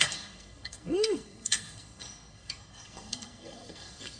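A man chewing a mouthful of food, with a few small clicks and one short hummed 'mmm' of enjoyment about a second in that rises and falls in pitch.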